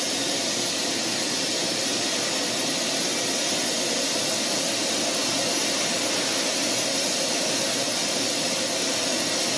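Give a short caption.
Nilfisk CFM A15 EXP compressed-air (pneumatic) explosion-proof vacuum running steadily while vacuuming a floor: a continuous rush of air.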